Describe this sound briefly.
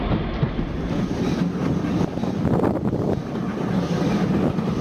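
Model trains running on a layout's track.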